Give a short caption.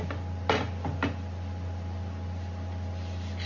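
A few light knocks and taps of a melamine board being handled and pressed into place on a table saw's side wing, over a steady low hum.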